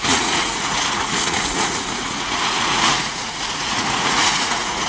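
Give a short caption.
Water spraying from a garden hose onto corn plants and black plastic mulch.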